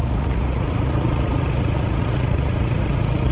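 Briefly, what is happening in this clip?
Royal Enfield Hunter 350's single-cylinder engine running at a steady note as the motorcycle is ridden, picked up by a camera mounted on the bike.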